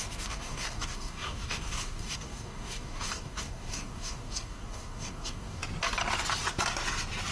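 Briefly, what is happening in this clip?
Paintbrush dabbing and sweeping a clay-based wash over a plastic scale model's surface: soft, scratchy strokes.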